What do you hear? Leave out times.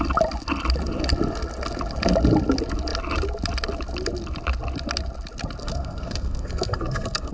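Water sloshing and gurgling close to the microphone in irregular surges over a steady low rumble.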